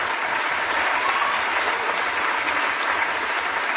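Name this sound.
applause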